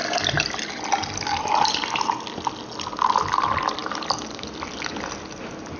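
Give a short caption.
Green tea poured into a glass over mint ice cubes: the liquid splashes and gurgles with many small sharp clicks.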